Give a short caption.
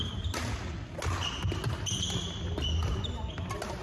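Badminton rally.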